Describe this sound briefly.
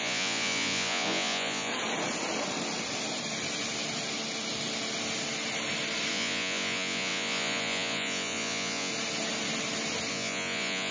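Pressure washer running continuously: a steady motor hum under the hiss of the high-pressure water jet spraying onto the trays.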